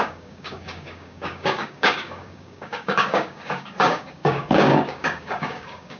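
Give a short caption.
Clear plastic toy packaging crinkling and rustling as it is cut open with scissors and handled close to the microphone: irregular sharp crackles with louder bursts of rustling.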